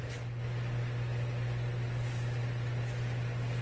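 A steady low hum with a faint even background hiss, and no other event: the recording's background room tone.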